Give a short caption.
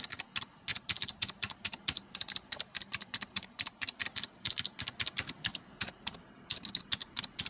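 Fast, continuous typing on a Vissles LP85 low-profile optical-switch mechanical keyboard.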